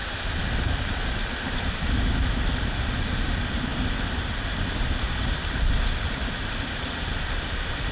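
Rapids on a river rushing steadily, with wind buffeting the microphone in uneven low gusts, one stronger about five and a half seconds in.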